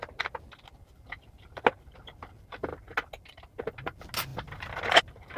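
A 2.5 mm hex key turning in small screws on a 3D printer's auxiliary fan housing, giving scattered light metallic clicks and short scrapes as the screws are backed out and handled.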